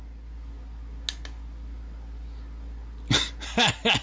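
Steady low hum with a single faint click about a second in; near the end a man's voice starts up loudly.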